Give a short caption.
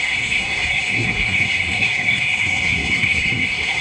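Harbor Freight electric vacuum pump running steadily, slowly pulling a car's A/C system down into vacuum through the manifold gauges.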